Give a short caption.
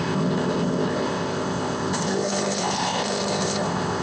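Threads being cut by hand into the bolt holes of a steel axle hub with a T-handle tap wrench.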